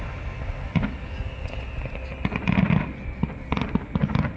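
Fireworks going off: bunches of sharp bangs and crackling pops, one about a second in, a cluster around three seconds and another near the end.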